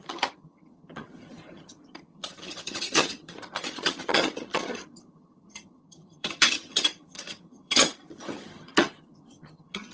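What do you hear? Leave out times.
Kitchen handling clatter: a string of sharp clicks and knocks as utensils and containers are picked up and set down on a countertop.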